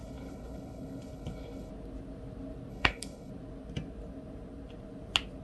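Scattered small sharp clicks of resin diamond-painting drills and the plastic applicator pen as drills are picked up and set on the canvas, the loudest about three seconds in and another near the end, over a faint low hum.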